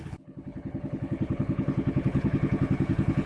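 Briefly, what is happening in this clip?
A small engine running steadily with a fast, even pulsing beat.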